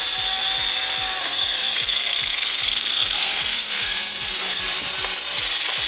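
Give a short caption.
Angle grinder with a thin disc spinning at speed and cutting into a block of ice: a steady high whine with a gritty, rasping rub.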